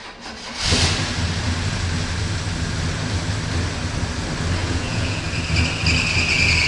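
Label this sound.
car engine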